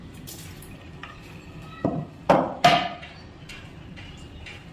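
Kitchen utensils clinking against cookware, with three sharp knocks in quick succession a little after two seconds in, the last one ringing briefly.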